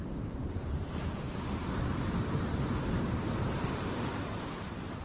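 Ocean surf washing up the sand and breaking against shoreline rocks, with wind buffeting the microphone. The wash swells about half a second in and eases off near the end.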